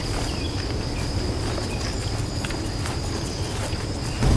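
Insects trilling steadily in the meadow, one high, unbroken tone, with soft footsteps on the grassy trail. A louder low rumble comes in near the end.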